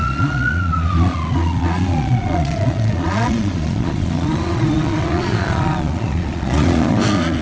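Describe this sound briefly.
A group of motorcycle engines running and being revved again and again.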